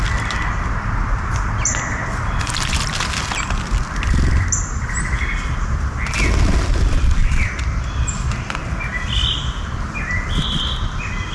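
Small songbirds giving short chirps and calls, several in quick succession near the end, over steady outdoor background noise. A few sharp clicks are heard, along with a low thump about four seconds in and a stretch of low rumble around seven seconds.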